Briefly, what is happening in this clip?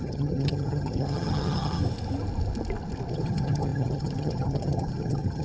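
Underwater recording of scuba diving: a continuous low rumbling wash of water.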